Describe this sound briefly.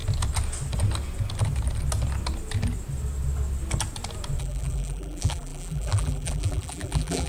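Typing on a computer keyboard: irregular key clicks, a few sharper than the rest, over a steady low hum.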